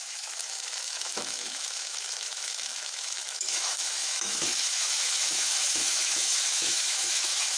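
Onion-garlic masala frying in an aluminium kadai with turmeric just added, a steady sizzle that grows louder about halfway through. A spatula stirs it, scraping and knocking against the pan several times.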